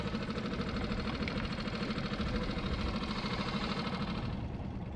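Small outboard motor on a skiff running steadily at low speed, an even motor hum; its brighter upper part drops away about four and a half seconds in.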